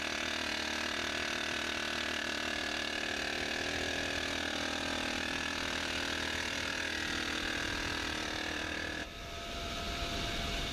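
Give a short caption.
Steady drone of a UH-1Y Venom's twin turbine engines and rotor heard from inside the cabin at the open door, with steady whines over a deep rumble.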